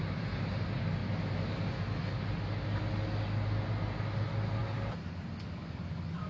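Steady low rumble of background noise, strongest in the low range, which drops in level and changes character about five seconds in.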